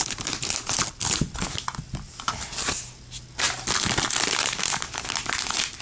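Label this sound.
plastic packaging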